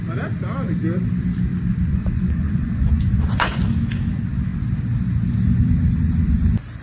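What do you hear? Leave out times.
Axe Inferno senior slowpitch softball bat hitting pitched softballs.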